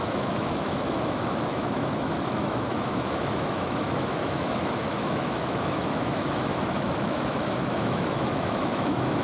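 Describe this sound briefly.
Engines of several fishing boats running steadily at sea, blended with the wash of breaking surf.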